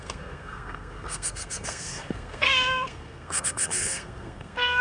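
A grey-and-white domestic cat meows twice, two short, even-pitched meows about two seconds apart. Quick runs of high, sharp clicks come before each meow.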